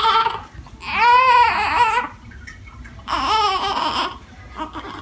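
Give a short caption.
Newborn baby crying: three short, high-pitched cries.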